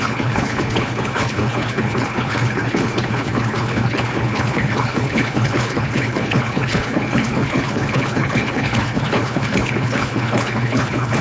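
GE WCSR2090D2WW top-load washing machine agitating a large load: the drive runs with a steady low hum while water churns and sloshes around the agitator.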